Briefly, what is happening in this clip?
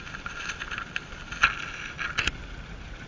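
Water lapping against the hull of a small boat, with a few sharp clicks and knocks from handling a freshly caught fish.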